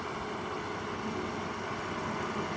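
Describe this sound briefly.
Diesel engine of a single-drum road roller (soil compactor) running at a steady, even pitch as the machine rolls slowly over loose soil.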